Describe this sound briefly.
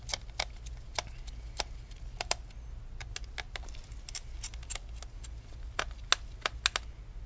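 Small screwdriver working the heatsink screws of a Dell G3 laptop, making scattered light metallic clicks and ticks as the screws are loosened.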